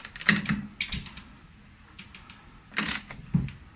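Light mechanical clicks and taps from tool work on a snowmobile's track adjuster: a few in the first second, a pause, then a few more about three seconds in.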